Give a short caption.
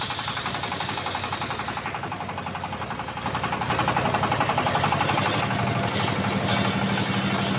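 Engine-driven mobile sawmill circular saw ripping a thick mahogany block into boards.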